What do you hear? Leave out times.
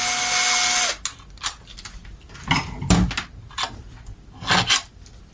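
Cordless drill/driver unscrewing the long through-bolts of a washing machine motor's housing.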